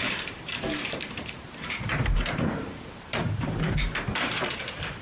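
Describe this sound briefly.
Curtains being pulled open along their rail: fabric rustling and runners sliding, with a few sharp clicks and knocks and a couple of low thuds.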